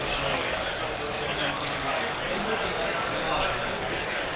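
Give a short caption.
Steady chatter of many voices in a large hall, with light clicks and rustles of trading cards being handled and stacked.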